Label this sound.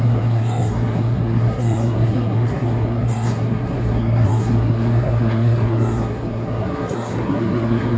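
electric train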